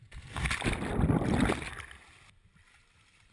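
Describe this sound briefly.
Water splashing and sloshing in an indoor training pool as crew go into the water beside an inflatable lifeboat.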